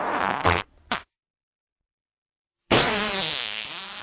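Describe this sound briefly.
A string of about fifteen short fart sounds, each cut off into dead silence before the next, some sliding up or down in pitch.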